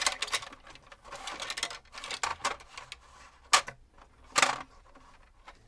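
Handling noise of control rods being worked in a balsa kit-plane fuselage: scraping and rubbing with scattered sharp clicks, the loudest two about three and a half and four and a half seconds in.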